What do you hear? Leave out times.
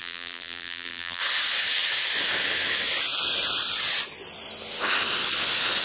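Plasma cutter cutting through a steel chassis mounting bracket.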